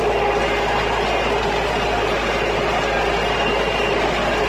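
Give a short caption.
MTZ-82 tractor's four-cylinder diesel engine running steadily under way, heard from inside the cab as a constant drone and rumble.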